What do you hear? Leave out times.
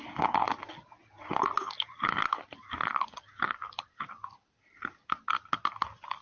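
A person eating chicken biryani by hand close to the microphone.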